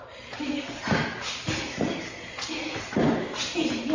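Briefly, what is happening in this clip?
Sneakers tapping and scuffing on a foam exercise mat in a quick irregular run of steps as the feet are thrown forward past the hands in V-mountain climbers, with short breathless voice sounds from the exerciser on the reps.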